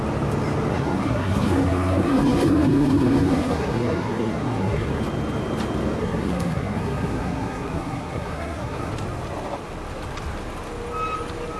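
A 2002 MCI D4000 coach's Detroit Diesel Series 60 engine, heard inside the cabin from the rear seats, pulling the bus along. Its drone rises in pitch and grows loudest about two and a half seconds in, then eases off as the bus cruises on, with road noise underneath.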